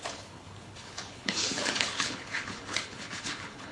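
A pet dog making noises, with the rustle of clear plastic zip envelopes being handled.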